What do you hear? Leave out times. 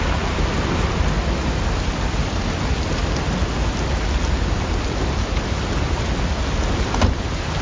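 Steady rain falling.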